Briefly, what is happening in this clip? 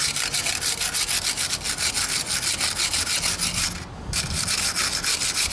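A hand brush scrubbing the pad-guide surfaces of a KIA Ceed front brake caliper bracket in rapid back-and-forth strokes, stopping briefly several times. This is cleaning the guides where the brake pads sit.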